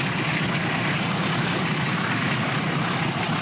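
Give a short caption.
Diesel-electric locomotive hauling a passenger train past at close range, its engine running with a steady low hum, with the coaches rolling by on the rails.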